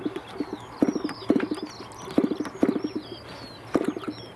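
Irvine 20 model diesel engine with a 10x6 propeller being flicked over by hand: a string of short bursts of rapid pops as it turns over and tries to fire, about every half second to a second, without catching and running. Birds chirp faintly in the background.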